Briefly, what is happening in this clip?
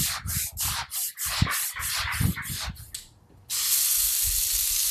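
A stiff brush scrubbing degreaser foam on wet concrete in quick, even strokes.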